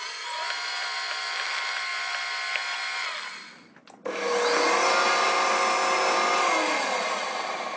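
Metal lathe spindle running with a steady motor whine while a twist drill is fed into the centre of a piston blank. The whine cuts out briefly about three and a half seconds in, comes back louder, and drops slightly in pitch near the end.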